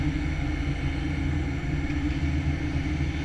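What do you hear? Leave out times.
Takeuchi TB175 excavator's diesel engine and hydraulics running steadily while the machine digs, heard from inside the cab.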